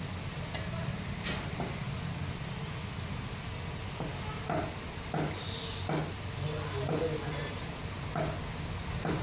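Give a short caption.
A heavy blade chopping snakehead fish flesh into chunks on a wooden log chopping block.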